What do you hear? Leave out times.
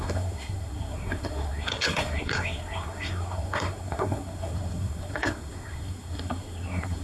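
Scattered sharp clicks and knocks of hands handling a plastic battery-pack case.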